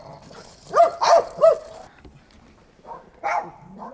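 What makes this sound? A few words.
dog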